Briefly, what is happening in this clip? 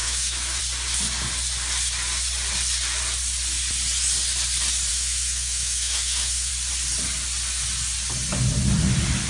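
Spray foam gun hissing steadily as polyurethane foam is sprayed into rim joist cavities, over a steady low hum.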